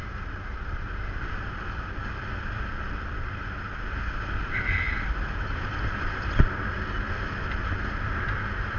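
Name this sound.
wind noise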